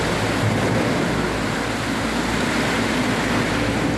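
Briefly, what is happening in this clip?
Hyundai dump truck tipping a load of rock.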